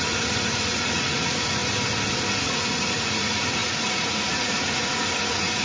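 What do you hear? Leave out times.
Dry garlic peeling machine running with its blower on.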